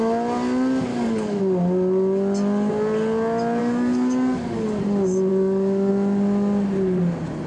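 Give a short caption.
Lotus Elise 111R's 1.8-litre Toyota four-cylinder engine heard from inside the cabin.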